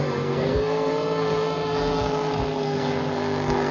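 Race jet boat's engine running hard at high revs as the boat speeds past; its pitch rises about half a second in, then slowly falls.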